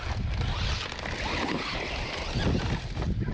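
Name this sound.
RC car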